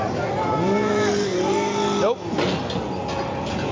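A chainsaw engine running and revving, holding a steady high pitch for about a second in the middle, with a man's voice over it.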